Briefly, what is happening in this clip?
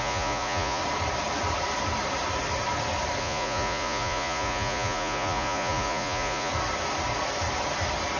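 HVLP spray-tan machine running steadily, its turbine blowing air with a faint steady whine through the hose and handheld spray gun as tanning solution is sprayed.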